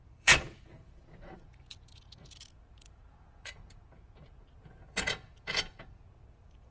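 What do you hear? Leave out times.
Metal screws clinking and tapping against a metal mounting plate and its clamp brackets as they are fitted by hand, in scattered sharp clicks.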